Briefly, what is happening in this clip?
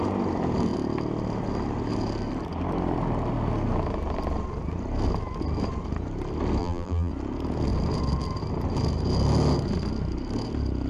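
Electric-motor conversion of an old MTD snowblower running under heavy load, its auger churning through deep snow and throwing it, a steady mechanical rush with a thin high whine that comes and goes.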